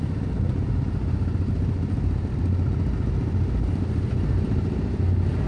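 Motorcycle engines idling, a steady low rumble with no change in pace.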